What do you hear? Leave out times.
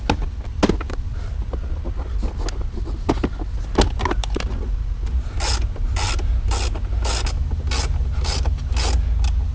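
Plastic dashboard trim being pried loose by hand and with a plastic pry tool: scattered clicks, snaps and knocks as clips let go and parts are handled.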